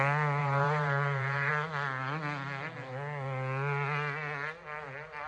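KTM 250 SX two-stroke motocross engine with a PPS exhaust, loud as the bike passes close, then buzzing away with its pitch rising and falling as the rider works the throttle. It fades sharply near the end.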